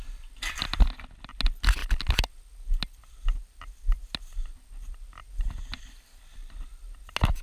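Handling noise on a body-worn camera as the wearer grips steel tower legs and moves through undergrowth: a constant low rumble, rustling and scraping in the first couple of seconds, then scattered footsteps and knocks, with a louder knock near the end.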